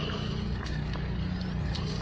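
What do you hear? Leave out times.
A few faint, sharp clicks of crimping pliers working a blue connector onto a thin wire, over a steady low hum.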